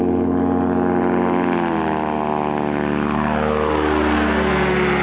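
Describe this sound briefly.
Light aircraft engine and propeller running at high power for a takeoff run.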